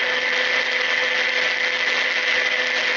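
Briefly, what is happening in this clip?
Volantex Ranger EX FPV plane's electric motor and propeller whining at a steady, unchanging pitch in cruise, recorded by the onboard camera, with a constant hiss beneath.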